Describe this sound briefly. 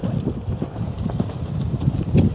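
A horse's hoofbeats at the canter on sand footing, dull uneven thuds as it takes low jumps.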